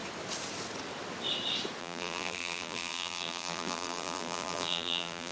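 Pencil scratching on paper in a series of short strokes, busiest about halfway through.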